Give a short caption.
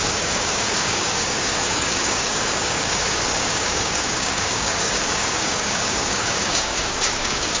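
Rice-milling machinery running, with milled rice streaming through it: a steady, dense rush of noise.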